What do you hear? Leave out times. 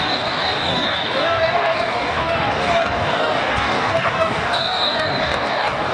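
A basketball being dribbled and bounced on a hardwood court, with many people's voices echoing around a large gym. A thin high tone comes and goes several times.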